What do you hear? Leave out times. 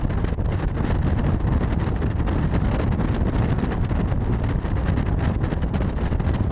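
Steady rush of wind buffeting a microphone on the roof of a car speeding down a runway, with low road and engine rumble beneath; no single engine note stands out.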